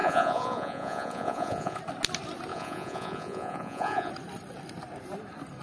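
Men's short shouted calls, a few right at the start and another about three and a half seconds in, over a steady hubbub of an outdoor crowd.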